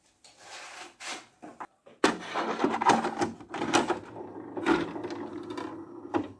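VHS cassette handled and pushed into the slot of an Alba VHS video recorder: a sharp click as it goes in, then the deck's loading mechanism clunking and whirring as it draws the tape in.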